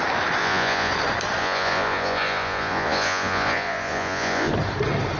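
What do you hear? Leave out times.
Ice hockey skates scraping and carving on the ice, broken by several sharp clacks of sticks and puck.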